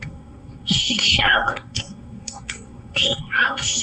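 A child's faint, thin-sounding voice answering, hard to make out, with a few short clicks between the phrases.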